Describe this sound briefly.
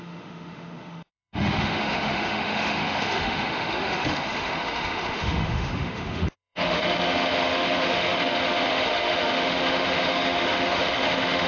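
John Deere tractor's six-cylinder diesel engine running steadily.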